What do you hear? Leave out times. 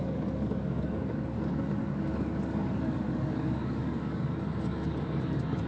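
Steady diesel engine noise of heavy earthmoving machinery running, a continuous drone with a low rumble.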